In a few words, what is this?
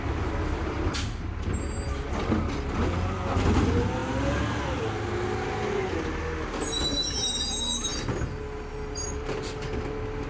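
garbage truck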